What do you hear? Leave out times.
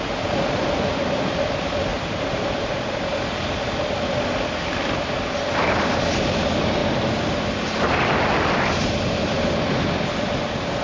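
A motor drones steadily under loud rushing, rumbling noise, with a few brief louder surges of noise.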